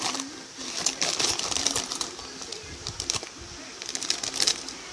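Clear plastic bags holding plastic model-kit runners crinkling as they are handled, in several short bursts.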